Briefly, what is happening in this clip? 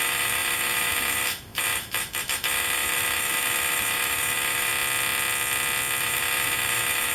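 Dual-resonant solid-state Tesla coil (DRSSTC) firing sparks into the air, a loud steady electric buzz rich in overtones.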